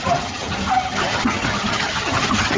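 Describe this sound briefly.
Water running steadily from a pipe, with a few sharp knocks of a cleaver cutting potatoes on a wooden chopping board.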